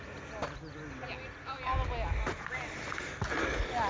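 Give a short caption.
Footsteps on a dirt and gravel trail at a steady walking pace, with voices in the background.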